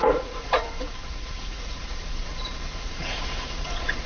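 A sharp knock with a short ringing tone about a quarter second in, then a softer brief pitched note half a second later, followed by faint steady hiss.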